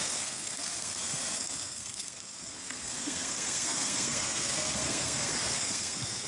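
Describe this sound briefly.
River ice going out at spring breakup: broken floes and slush grinding and crunching as the moving ice pushes up the bank.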